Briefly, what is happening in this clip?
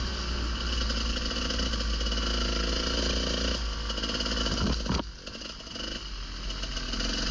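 Enduro motorcycle engine riding off-road.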